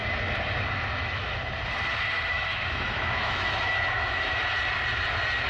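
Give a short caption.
Antonov An-124's four D-18T turbofans at takeoff power as it rolls, lifts off and climbs away: loud, steady engine noise with a deep rumble underneath and a high whine that slowly falls in pitch as the aircraft passes.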